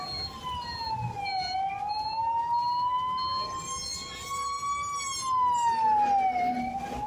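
Emergency-vehicle siren on a passing convoy escort wailing slowly: its pitch falls, rises over several seconds, then falls again near the end. A faint high beep repeats about twice a second, over street traffic.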